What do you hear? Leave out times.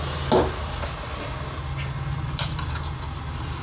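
Scattered light clicks and taps of small objects handled on a wooden workbench: a plastic glue bottle, rare earth magnets and ABS vise jaws.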